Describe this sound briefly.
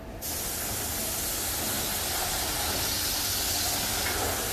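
Gravity-feed compressed-air spray gun hissing steadily as it sprays paint onto a steel motorcycle seat base.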